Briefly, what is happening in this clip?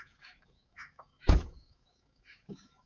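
Handling noises: a string of irregular knocks, clicks and rustles.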